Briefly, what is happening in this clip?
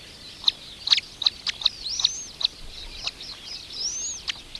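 Long-legged buzzard chicks calling rapidly from the nest with many short, thin, high chirps, some rising and falling.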